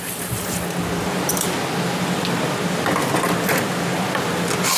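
Spray hose hissing briefly as it rinses a plastic cutting board, then a few clicks and clatters of tools in a stainless-steel tray. Near the end a stiff scrubbing brush starts scraping back and forth across the board in loud strokes.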